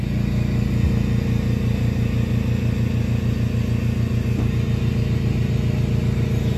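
Steady low machine hum with a fast, even throb, heard from inside a hyperbaric chamber as its machinery runs.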